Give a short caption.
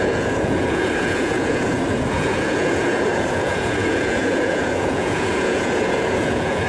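EP2K electric locomotive and its passenger coaches rolling past at speed: loud steady noise of steel wheels on the rails.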